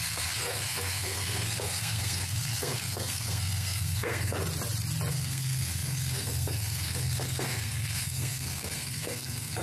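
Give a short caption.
Boiled rice frying and sizzling in a kadhai while a spatula stirs it into fried potatoes and cauliflower, with irregular scrapes and taps of the spatula against the pan over a steady hiss.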